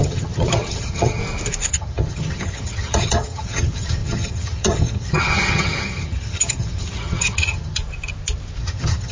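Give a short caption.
Scattered small clicks, taps and rustles of hands fitting parts onto a faucet's braided pull-down spray hose.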